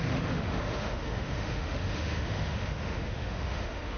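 Airbus A380 jet engines running loud as the airliner moves along the runway, a steady heavy rumble that eases slightly near the end.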